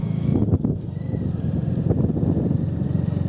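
Hero Glamour 125's single-cylinder engine running steadily as the motorcycle cruises along.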